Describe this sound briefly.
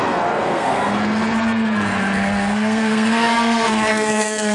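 Engines of several bilcross race cars revving hard around the track, their notes climbing and dropping in steps as they accelerate and change gear.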